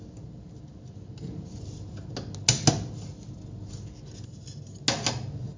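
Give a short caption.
Irregular metal clicks, clanks and knocks of a desktop computer's sheet-steel case parts being handled and fitted together, among them the drive cage holding a hard drive, over a low steady hum.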